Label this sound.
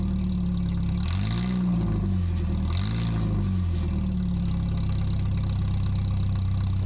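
van engine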